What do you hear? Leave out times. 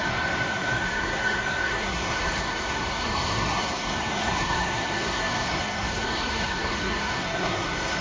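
Westinghouse J34 turbojet running steadily on a test stand.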